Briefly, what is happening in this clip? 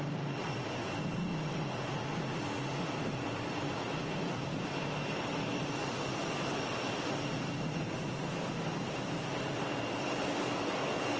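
Jet airliner engines running steadily.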